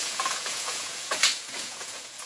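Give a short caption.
Chopping at bamboo.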